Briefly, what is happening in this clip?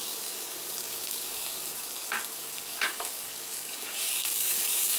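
Finely chopped onions sizzling in hot vegetable oil in a non-stick frying pan as they are stirred with a silicone spatula.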